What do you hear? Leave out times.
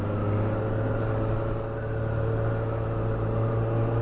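Honda CB1000R's inline-four engine with its stock exhaust pulling away under gentle throttle.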